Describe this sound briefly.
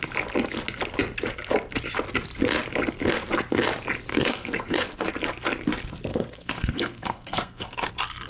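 Close-miked chewing and biting of sauced Korean fried chicken drumsticks: a steady run of crunches, wet smacks and crackles.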